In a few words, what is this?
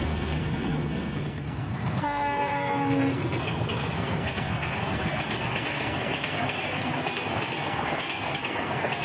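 train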